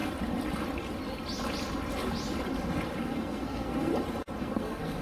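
Water running and trickling steadily, with three short hissing splashes near the middle. The sound drops out for an instant near the end.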